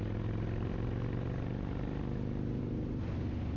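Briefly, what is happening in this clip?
Motorcycle engine running at riding speed, its pitch rising and falling with the throttle.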